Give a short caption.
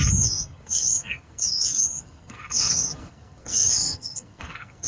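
Nestling birds begging.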